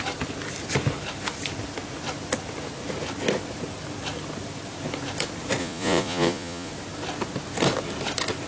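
Scissors cutting and scraping at packing tape on a cardboard box: scattered short scratches and clicks, the loudest about 3.5, 5.5 and 7.5 seconds in.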